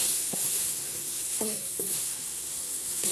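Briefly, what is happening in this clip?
Pork pieces sizzling in a hot aluminium wok.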